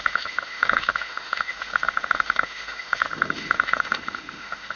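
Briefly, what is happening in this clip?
Mountain bike rolling over a dirt forest trail.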